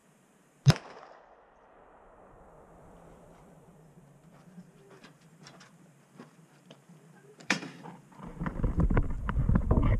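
A single handgun shot about a second in, sharp and loud with a short echo trailing off. Faint clicks follow, and near the end a loud, low rumbling of handling noise as the camera is picked up.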